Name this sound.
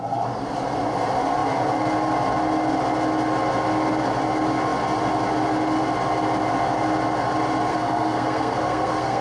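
bandsaw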